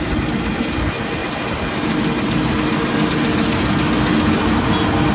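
Crawler-type rice combine harvester running as it cuts along the paddy edge: a steady engine and machinery drone with a constant hum, growing a little louder as it comes closer.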